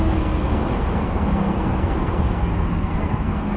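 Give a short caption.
Stage 3 tuned Audi S6 heard from inside the cabin while driving, its engine note rising and falling with speed over a steady low rumble.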